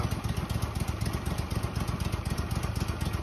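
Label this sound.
mower engine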